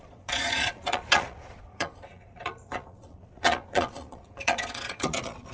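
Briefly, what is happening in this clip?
Socket ratchet clicking in short runs as bolts are loosened, with scattered sharp metal clinks of tools and fasteners.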